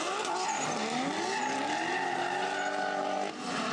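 Two drift cars' engines revving hard at high rpm, their pitch climbing steadily, with a short dip about three and a half seconds in as the revs drop momentarily. Behind the engines is the noise of rear tyres spinning and smoking sideways through the corner.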